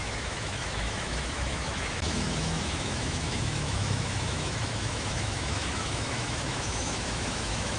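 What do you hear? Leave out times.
Heavy rain pouring down in a steady hiss, with bus and car engines running in the traffic alongside.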